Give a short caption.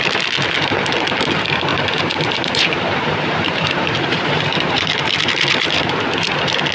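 Foil seasoning sachets crinkling as they are handled, torn open and emptied, in three spells of dense crackling over a steady low background noise.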